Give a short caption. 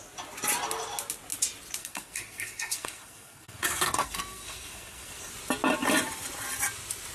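Metal utensils knocking and scraping against a steel wok while mud crabs fry in it.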